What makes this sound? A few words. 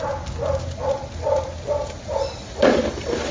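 dog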